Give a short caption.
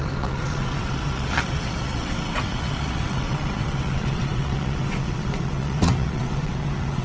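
Semi-truck's diesel engine idling steadily.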